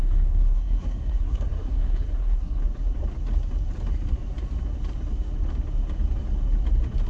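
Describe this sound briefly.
Jeep driving off-road on a four-wheel-drive track, a steady low engine and drivetrain rumble.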